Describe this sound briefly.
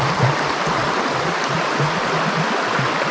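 Shallow river running over a gravel riffle: a steady rush and babble of water.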